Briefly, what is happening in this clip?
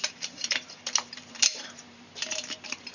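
Steel scissor-jack parts and hand tools clinking and clanking in frequent, irregular knocks as the jacks are taken apart with a wrench and pliers. A steady low hum runs underneath.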